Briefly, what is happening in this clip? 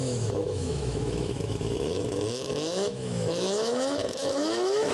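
Mazda RX-7's rotary engine revved repeatedly at a standstill, its pitch climbing and falling several times.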